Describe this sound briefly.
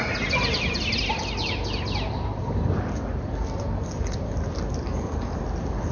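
Small birds twittering.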